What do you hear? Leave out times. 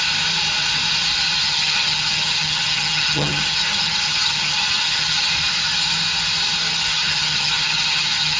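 A small steam locomotive letting off steam in a steady, loud hiss.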